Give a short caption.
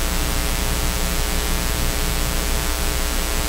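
Steady electrical mains hum with a hiss underneath, the recording's background tone.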